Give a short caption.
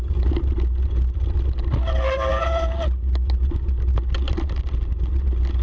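Bicycle rattling and knocking over a rough, muddy downhill track, with a heavy wind rumble on the microphone.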